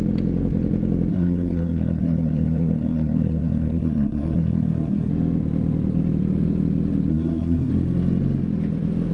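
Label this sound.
motorcycle engine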